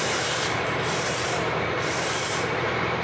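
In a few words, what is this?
scraping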